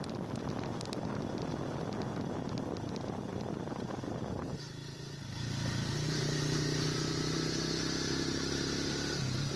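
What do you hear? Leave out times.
Kapchai underbone motorcycle's small single-cylinder engine running as it rides along, with wind noise on the microphone.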